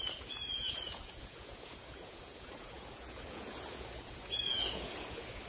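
Woodland insects keep up a steady, high-pitched chorus. Over it a bird gives short, falling calls, twice near the start and once about four and a half seconds in.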